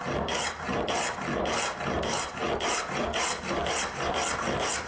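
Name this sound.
hand plane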